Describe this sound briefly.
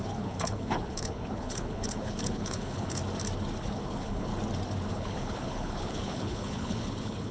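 Steady low rumble of a boat's engine running on calm water.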